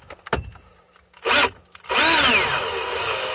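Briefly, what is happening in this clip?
Cordless drill-driver driving in a 7 mm screw.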